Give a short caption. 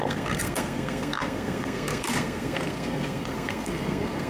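Soft clicks and rustles of a plastic knife cutting a roll cake in its plastic tray.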